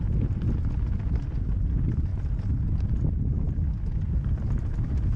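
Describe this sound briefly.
Mountain bike descending a loose, stony trail: heavy wind buffeting on the microphone over the tyres rolling on gravel, with scattered sharp clicks from stones and the bike.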